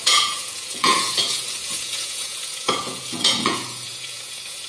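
A spoon scrapes and stirs potatoes and cauliflower frying in ghee in a pressure cooker, four sharp scrapes against the pot over a faint sizzle.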